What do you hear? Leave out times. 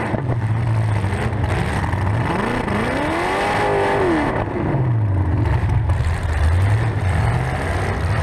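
Demolition derby muscle car's engine running through open upright exhaust stacks, revved up and down again and again.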